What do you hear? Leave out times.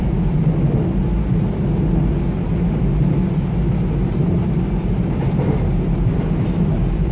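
Seoul Metro Line 1 subway car running at speed, heard from inside the car: a steady low rumble of wheels on rail.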